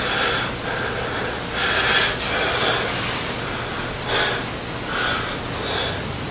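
A man breathing hard through his nose and mouth, recovering from a set of exercises: several audible breaths, roughly one every second or so.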